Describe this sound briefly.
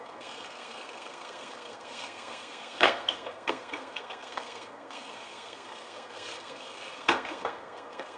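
BMX bike coming down hard on concrete from tailwhip attempts.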